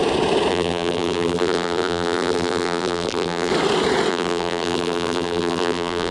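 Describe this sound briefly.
Paddlewheel pond aerators running: a steady mechanical drone over the churn of water thrown up by the paddles.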